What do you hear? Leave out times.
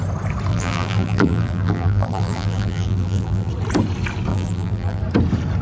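Kayak paddle strokes in a clear-hulled kayak.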